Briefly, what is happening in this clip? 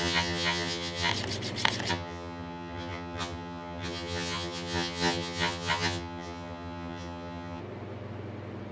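A hardened steel burnisher rubbed in quick strokes along the edge of a flat steel cabinet scraper, flattening the old burr before filing.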